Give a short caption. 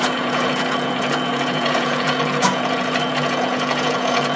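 HP 7585B pen plotter drawing rows of dots: a steady motor whine under rapid, fine ticking as the pen lifts and drops onto the paper.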